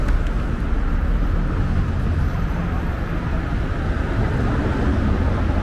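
City street traffic: a steady rumble of passing cars.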